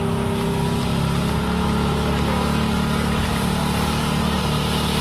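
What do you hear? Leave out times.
Pickup truck engine running hard under load as it drags a weight-transfer pulling sled, a loud, steady drone held at high revs throughout.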